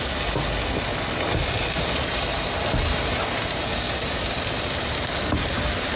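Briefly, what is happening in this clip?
Egg pancake sizzling steadily in oil in a nonstick frying pan. Scattered clicks and scrapes come from a slotted spatula and a wooden spatula pressing and shifting it in the pan.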